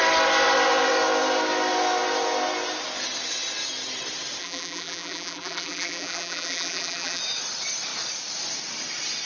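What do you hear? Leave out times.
A freight train's lead locomotive, a BC Rail GE C40-8M diesel, sounds its horn in two long blasts as it approaches.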